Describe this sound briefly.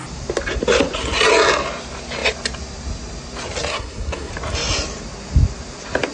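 Light clicks, taps and scrapes of small objects being handled, scattered and irregular.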